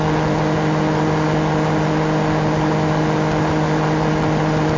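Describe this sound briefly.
A steady electrical hum: a low drone with a stack of even overtones over a constant hiss, unchanging throughout.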